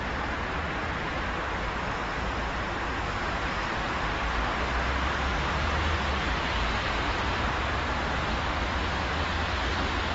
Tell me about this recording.
City rush. Two train announcements. Train arrival and departure. Snow is melting.